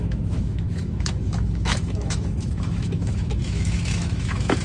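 Steady low hum of a shop's background noise, with a few light clicks and rustles as a pack of paper is handled and a shopping cart is pushed down the aisle.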